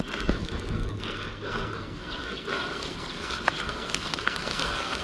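Rhythmic chirping call, about two pulses a second, from a small animal, with scattered clicks and rustling close by.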